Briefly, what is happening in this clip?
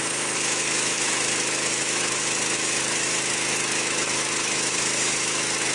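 Pressure washer running steadily, its high-pressure jet hissing hard against wet slate paving stones as the wand sweeps across them.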